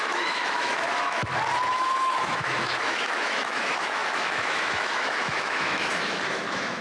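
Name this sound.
crowd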